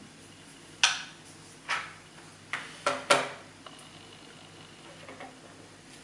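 Sharp clicks and light knocks of a small model ship deck piece and its tiny plastic parts being handled and set down on a wooden table, about five of them close together starting a second in.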